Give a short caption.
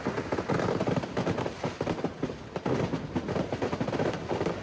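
Firework display: a continuous rapid barrage of bangs and crackling from shells bursting overhead.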